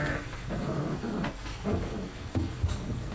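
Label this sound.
puppy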